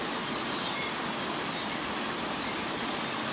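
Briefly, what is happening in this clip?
Small stream rushing and splashing over a fallen log, a steady rush of running water. Faint short bird chirps come now and then over it.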